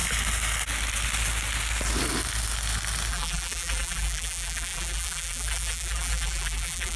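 Grilled cheese sandwich frying in a small metal camp pan over an open wood fire: a steady sizzle with scattered small crackles.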